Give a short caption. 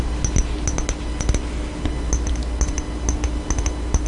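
Fast, irregular finger tapping on a clear bottle held close to the microphone.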